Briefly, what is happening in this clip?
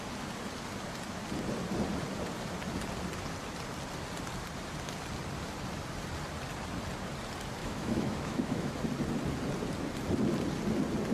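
Steady heavy rain hissing, with low rolling rumbles of distant thunder.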